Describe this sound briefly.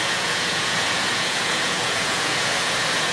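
Steady rushing-air hiss of a running machine, even and unbroken.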